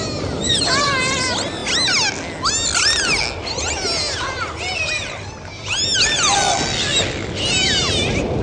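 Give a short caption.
Dolphins whistling underwater.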